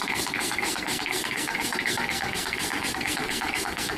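A small cardboard box waved quickly back and forth in front of the face as a hand fan: an even run of quick flapping whooshes, about six or seven a second, drying freshly sprayed setting spray.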